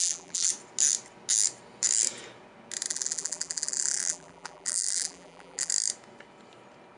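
Front drag of a Shimano Stella SW4000XG spinning reel being turned by hand, its clicker ticking about twice a second, then a quick run of rapid clicks a little past two and a half seconds in, and a few last clicks.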